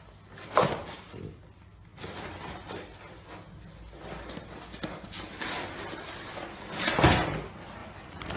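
Cardboard box knocked and scuffed about on a tiled floor as a cat paws at a French bulldog lying in it: a sharp thump about half a second in and a louder one near the end, with scuffing between.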